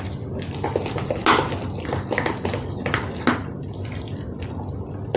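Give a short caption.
Spoon stirring thick semolina-and-curd batter in a glass bowl: irregular clinks of the spoon against the glass among wet squelching of the batter.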